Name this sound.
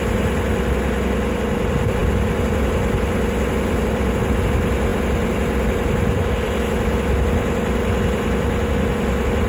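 motor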